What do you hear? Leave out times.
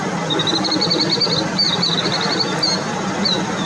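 A small bird singing: a quick run of high, clear notes.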